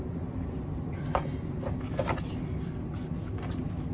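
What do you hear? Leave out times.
A cloth rubbing along the steel blade of a folding knife as it is wiped down, with a few light clicks and knocks from handling the knife.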